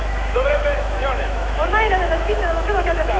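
Several people's voices calling and shouting over one another, with a steady low hum underneath.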